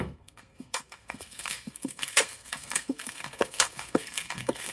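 Plastic film wrapper of a kamaboko fish cake crinkling and tearing as it is peeled open by hand, in quick irregular crackles, after a single knock at the start.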